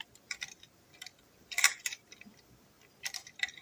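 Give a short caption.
Small plastic parts and tiny metal screws of a toy model steam locomotive clicking, rattling and scraping as it is taken apart by hand with a small screwdriver. Scattered irregular clicks.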